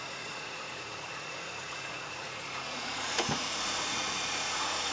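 A 1.5 hp electric motor driving the gearbox and propeller of an old 2.5 hp outboard's lower unit, running steadily with a hum and whine over the wash of the water, growing louder about three seconds in. A single sharp knock sounds partway through.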